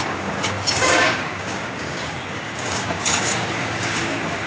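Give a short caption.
Roadside street-food stall ambience: steady traffic noise and a low hum.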